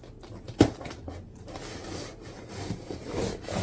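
Scissors cutting open a cardboard box: a sharp snip about a second in, then irregular scraping and rustling of cardboard and tape.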